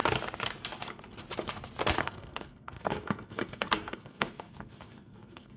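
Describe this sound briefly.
Plastic packaging crinkling and rustling as it is handled, with a paper packing slip rustling as it is unfolded.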